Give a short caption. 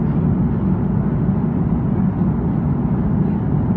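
Steady, low cabin noise of an airliner at cruise altitude: the engines and rushing airflow heard from inside the cabin at a window seat, even and unbroken.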